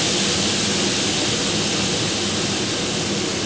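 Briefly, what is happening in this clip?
Steady rushing noise with a low hum beneath it.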